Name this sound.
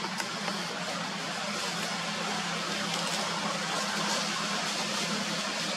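background noise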